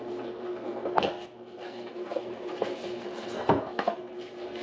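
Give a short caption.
Scattered knocks, clicks and clatter of hard objects being handled at a kitchen sink, over a steady mechanical hum.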